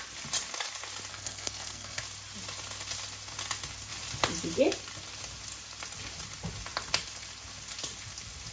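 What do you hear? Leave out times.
Bacon frying in a pan: a steady sizzle with frequent crackling pops, and a few louder knocks.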